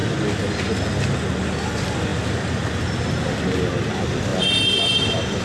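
Steady outdoor traffic noise with a low rumble, and a brief high-pitched vehicle horn toot about five seconds in.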